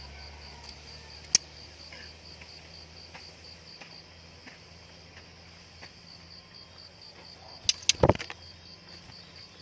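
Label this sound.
insect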